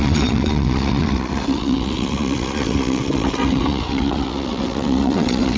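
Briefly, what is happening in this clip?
Hidromek 140LC H4 15-tonne crawler excavator's diesel engine running steadily under working load with a held hydraulic hum, while the bucket digs into rocky ground; scattered knocks and scrapes of stone against the bucket.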